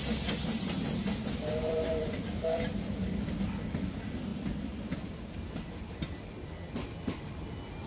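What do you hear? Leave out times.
Narrow-gauge Double Fairlie 0-4-4-0T steam locomotive and its train running through a station with a steady rhythmic beat.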